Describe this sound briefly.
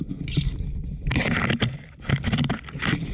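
Footsteps and rustling of branches and leaves against body and gear while pushing through undergrowth, played back sped up so that they run together into a rapid, choppy scraping and crackling.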